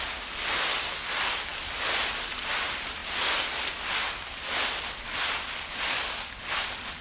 Walking through dead leaves piled at the side of the path, at Brecon Promenade in November. Sound of a weir on the river Usk in the background. Recorded with a Tascam DR-05 with Deadkitten.
leaves, autumn